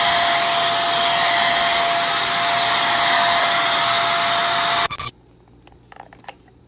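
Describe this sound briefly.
APOSEN ST600 corded stick vacuum's 600-watt motor running steadily with a constant whine while vacuuming carpet.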